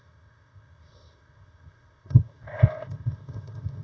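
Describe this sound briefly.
Button clicks on a Jensen JEP-750 weather radio.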